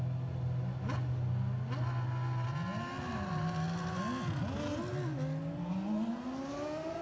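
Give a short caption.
Formula 1 engine idling steadily at a high, even pitch.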